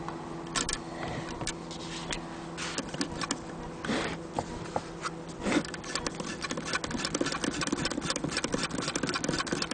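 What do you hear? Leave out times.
Antique Willcox & Gibbs chain-stitch sewing machine stitching through cloth. A few separate clicks come first.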